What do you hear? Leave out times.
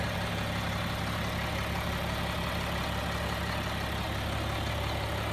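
Caterpillar diesel engine idling steadily.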